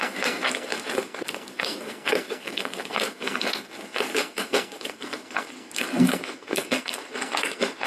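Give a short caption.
Close-miked wet mouth sounds from chewing and swallowing with a full mouth.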